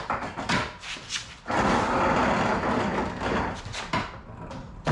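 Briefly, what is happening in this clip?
A wooden cart-style stand being dragged out across a concrete floor. It scrapes loudly because only two of its four corners have swivel casters. Wood knocks and bumps along with it.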